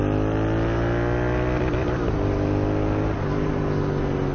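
Royal Enfield Continental GT 650's 648 cc parallel-twin engine pulling under throttle. Its pitch climbs over the first two seconds, then dips briefly about two seconds in and again a little over three seconds in as it shifts up.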